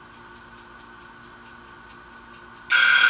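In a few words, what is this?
ringing tone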